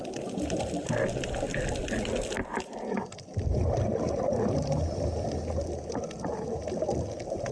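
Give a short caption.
Underwater sound of a scuba diver breathing through a regulator.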